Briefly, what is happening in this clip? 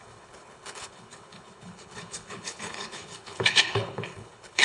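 Kitchen knife cutting through a raw chicken wing joint on a hard cutting board: irregular scraping and sawing strokes with clicks of the blade on the board.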